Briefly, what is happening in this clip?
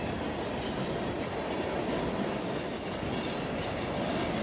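Freight cars of a CN train rolling past on a curve: a steady rumble of steel wheels on rail.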